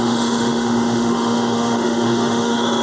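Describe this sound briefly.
Wood lathe running with a steady motor hum while a hand-held turning tool cuts a spinning wooden spindle, the cutting hiss swelling and easing as the tool works.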